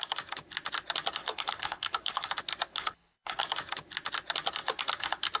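Rapid keyboard-typing clicks, about ten a second, with a brief pause a little past the middle.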